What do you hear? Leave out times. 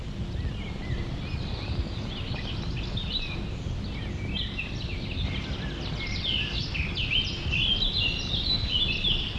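Several birds chirping and singing in short phrases over a steady low rumble of background noise.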